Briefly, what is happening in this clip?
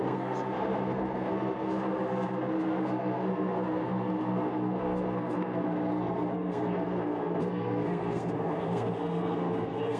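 A pack of NASCAR Cup Series stock cars running at full speed around the track, their V8 engines blending into one loud drone.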